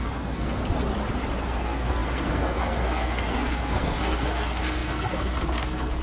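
Bay water washing and lapping against shoreline rocks, with a steady low rumble underneath.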